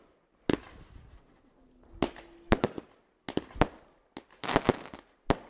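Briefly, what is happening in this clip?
Category 2 consumer fireworks going off: a fast, irregular string of sharp bangs as aerial shots burst, with hissing between the bangs.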